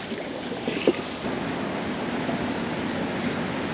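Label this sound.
splash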